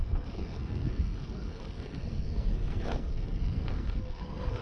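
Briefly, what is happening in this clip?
Wind buffeting the microphone of a handlebar camera on a bicycle riding fast down a dirt road: a steady low rumble and rush.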